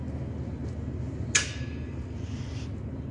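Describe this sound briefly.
Club Car electric golf cart running after the king pin repair: a steady low hum with a few light clicks and knocks.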